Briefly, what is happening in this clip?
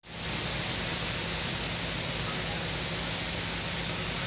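Steady, loud high-pitched hiss, like pressurised air or spray escaping, starting abruptly.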